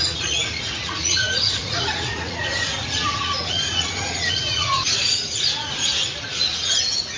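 A chorus of many caged parrots and small birds chirping and squawking together, with short whistled calls rising and falling over the chatter. A low hum runs under it and fades out about five seconds in.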